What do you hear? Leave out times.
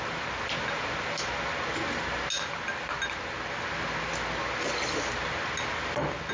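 Chopsticks clinking and tapping against a small ceramic bowl: a scattering of light clicks.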